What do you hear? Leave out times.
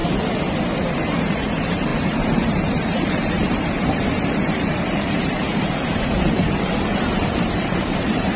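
Muddy floodwater pouring and churning over the surplus weir of an overflowing village tank, a steady loud rush of turbulent water: the tank is full to the brim after heavy rain.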